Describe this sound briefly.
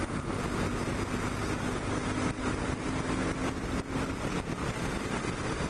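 1997 BMW R1100RT's boxer twin engine running steadily while riding at road speed, with wind and road noise.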